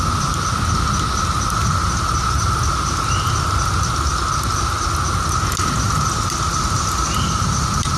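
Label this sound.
cicadas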